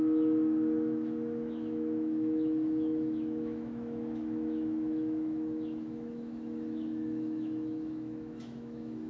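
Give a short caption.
Singing bowls ringing in long sustained tones that pulse slowly as they sound together.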